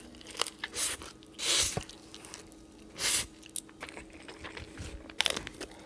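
Close-miked eating: chewing and crunching of fried chicken and noodles taken with chopsticks, with scattered small crackles and two short louder bursts about one and a half and three seconds in.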